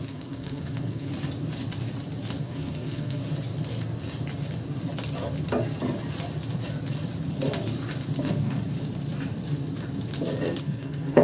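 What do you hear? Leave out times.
Wooden spatula stirring and scraping a mashed fish mixture around a non-stick frying pan, in short irregular strokes and taps, over a light sizzle of oil.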